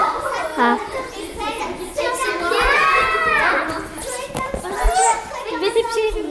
Schiltigheim, France - During the sport lesson
With a group of children inside the gym class.
3 November 2016, ~17:00